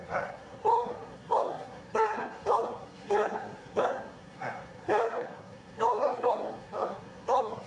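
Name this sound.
dog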